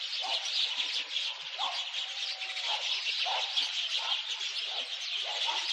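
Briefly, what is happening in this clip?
A chorus of many birds chirping and singing, dense and continuous.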